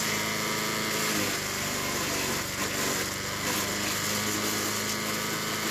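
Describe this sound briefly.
A 1991 MTD 8 hp chipper/shredder running.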